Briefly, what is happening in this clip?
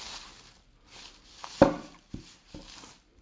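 Thin low-density polyethylene bag crinkling and rustling as a portable speaker is pulled out of it by hand, with a few knocks.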